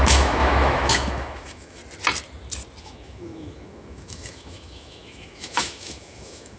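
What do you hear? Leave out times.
A wooden baton striking down on a log.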